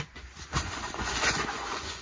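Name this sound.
plastic bag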